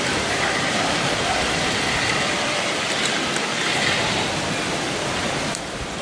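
Spinning reel being wound in a steady whir as a wobbler is retrieved, stopping with a sharp click near the end.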